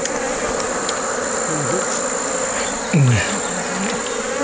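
Steady, high-pitched drone of insects. A brief falling vocal sound from a person comes about three seconds in.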